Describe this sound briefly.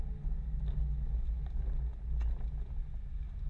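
A 5.9 L Cummins straight-six turbodiesel runs under way, heard from inside the pickup's cab, while the G56 six-speed manual is shifted, and the engine note changes with the gears.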